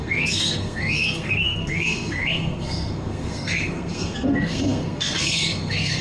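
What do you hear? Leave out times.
Small pet parrots chirping.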